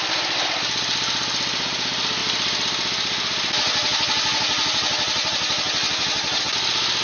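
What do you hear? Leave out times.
Small gas engine of a walk-behind power trowel running steadily as its spinning blades finish a freshly poured concrete slab. Its tone changes abruptly several times.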